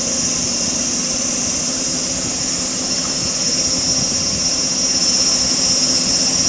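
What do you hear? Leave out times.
Water spilling steadily over a low step in a concrete irrigation canal, where a lowered steel weir plate has formed a small waterfall. It makes an even rushing noise, with a steady high-pitched hiss on top.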